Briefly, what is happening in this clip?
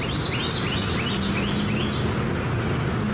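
Outdoor ambience of insects droning steadily in a thin high tone over a steady low rumble.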